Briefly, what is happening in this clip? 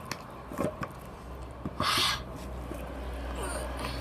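Ice cubes being bitten and chewed: a few sharp cracks.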